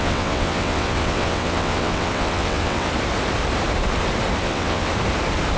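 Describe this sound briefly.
A small river waterfall rushing steadily: an even, unbroken hiss of falling water.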